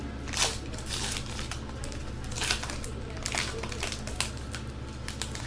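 Trading-card pack wrapper crinkling and rustling in short bursts as it is handled and opened, with cards shuffled against it.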